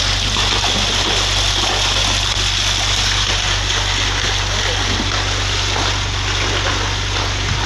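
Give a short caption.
Water running and splashing steadily into a concrete fish pond from a PVC inflow pipe, with water and catfish being tipped in from a plastic basin.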